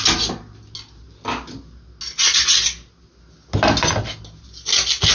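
Metal parts and hand tools clinking and rattling in about five short bursts, with near-silent gaps between them, as a Volkswagen Beetle's vent-window assembly is handled for refitting.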